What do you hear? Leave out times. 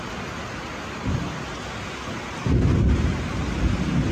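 Heavy rain falling steadily in a tropical thunderstorm, with thunder rumbling in repeated rolls.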